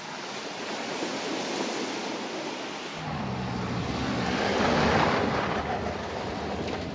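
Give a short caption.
Mercedes-Benz GLC 300d SUV driving off-road: its four-cylinder diesel engine and tyres on dirt heard as a rushing noise.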